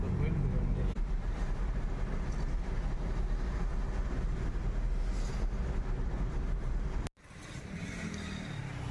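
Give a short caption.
Car cabin noise while driving.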